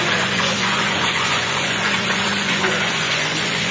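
Steady, fairly quiet hiss of running or splashing water with a low, even electric hum underneath, of the kind made by a running pump or aerator.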